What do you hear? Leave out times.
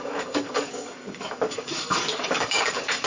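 Irregular clicks, knocks and light rattles of plastic and metal parts of a Super 8 projector being handled and fitted back together.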